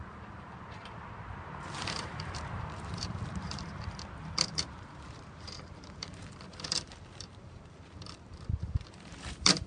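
Small metal hardware (bolts, washers and nuts) clinking and jingling as a hand rummages through plastic bags of it, with the plastic crinkling. A few sharp clinks stand out, the loudest just before the end.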